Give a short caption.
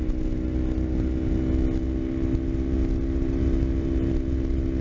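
Kawasaki Ninja 250's parallel-twin engine running steadily while riding along at speed, heard from the rider's seat with a low rumble of wind and road underneath.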